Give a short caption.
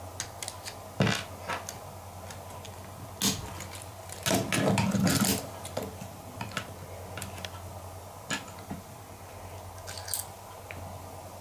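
Plastic K'nex rods, connectors and wheels being handled and snapped together: scattered sharp clicks and taps.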